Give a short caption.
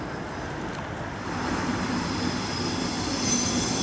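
Red double-deck regional train running over an elevated concrete viaduct, with a low rumble and wheel squeal in several steady, high-pitched tones.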